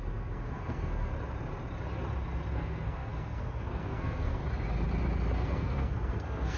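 Heavy wrecker's diesel engine running at low speed, heard from inside the cab, getting louder about five seconds in. A short, sharp hiss of air from the truck's air brake system comes near the end.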